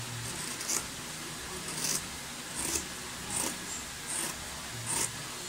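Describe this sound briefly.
Scissors snipping through fabric folded in four layers, cutting along a curved pattern line.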